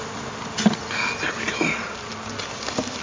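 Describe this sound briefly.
Honey bees buzzing, a steady hum of many bees together.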